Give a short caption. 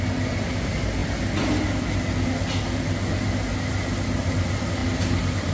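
A steady low mechanical hum throughout, with the faint sizzle of jalebi batter frying in hot oil in an iron kadai and a few light ticks.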